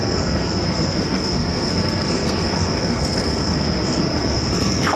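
Insects chorusing in the riverside trees: a steady, unbroken high trill over a low, even rush.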